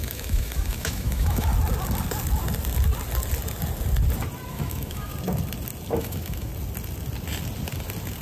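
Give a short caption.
Charcoal grill crackling and popping under beef and mushrooms on a wire mesh grate.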